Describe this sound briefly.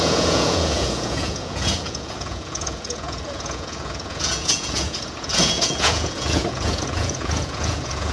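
Tractor diesel engines running at idle.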